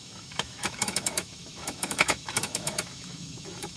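Unpowered Ridgid Octane 18V cordless circular saw being handled: a run of quick clicks and light rattles from its plastic and metal parts and its metal shoe as it is worked on the work table.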